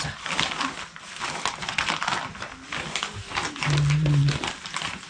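Black plastic nursery pots crinkling and rustling as they are handled and filled by hand with loose compost and soil, in irregular bursts. A short low hum sounds about three and a half seconds in.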